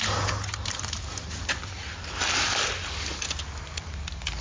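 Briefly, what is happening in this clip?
Gloved hand scooping and packing wet concrete around the base of a ribbed plastic septic tank riser: irregular small clicks and short scrapes, a few louder than the rest, over a steady low rumble.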